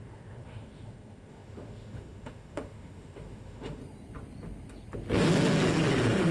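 Cordless drill running into corrugated roof sheeting for about a second and a half near the end, its pitch falling as it runs, after a few light knocks and taps.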